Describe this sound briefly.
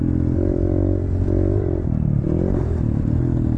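Dirt bike engine revving up and falling back again and again as the bike accelerates and shifts along the trail.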